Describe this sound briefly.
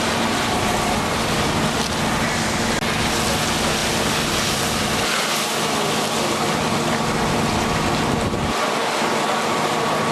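Steady, loud rushing noise at a structure fire: water from a fire hose line mixed with the running of fire apparatus.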